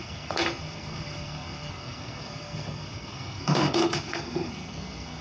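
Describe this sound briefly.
Handling clicks.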